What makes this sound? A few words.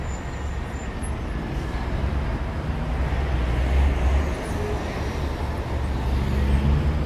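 vehicle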